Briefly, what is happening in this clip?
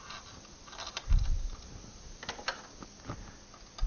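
Small steel bolts clinking and rattling as they are picked up and handled to be started by hand in an oil filter housing.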